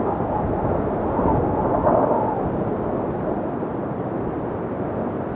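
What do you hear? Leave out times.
An edited intro soundtrack: a wind-like wash of noise with a faint held tone over it, slowly fading.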